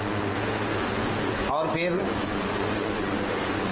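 A steady low hum with an even hiss beneath it. A man speaks two words about two seconds in.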